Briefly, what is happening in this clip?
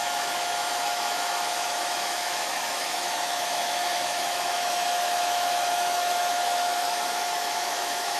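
Handheld hair dryer running steadily on its low setting: an even hiss with a thin steady whine.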